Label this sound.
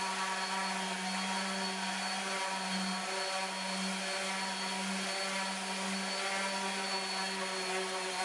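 orbital sander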